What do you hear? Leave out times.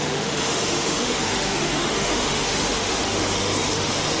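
Foam tape coating machine running: a loud, steady rushing noise with a constant motor hum.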